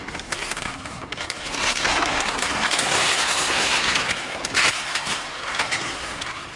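Brown paper covering being ripped and pulled away by hand, a dense crackle of tearing paper that swells in the middle, with one sharp rip about four and a half seconds in.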